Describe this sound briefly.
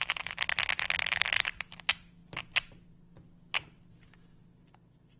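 Typing on a Cykle7 keyboard with PC plate, full foam, PBT keycaps and filmed, lubed Akko V3 Cream Black Pro linear switches: fast runs of keystrokes in four long bursts with short pauses, thinning to scattered single key presses.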